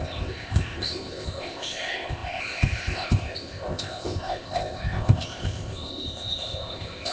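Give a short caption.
Basketball game sounds in a large echoing gym: a basketball bouncing on the hardwood court, with indistinct voices and shouts from players and onlookers throughout and a few short high squeaks.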